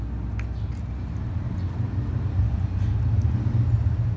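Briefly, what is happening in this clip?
A ceramic bowl clinking a few times against a stainless steel mixing bowl as braised chicken feet and eggs are scooped into it.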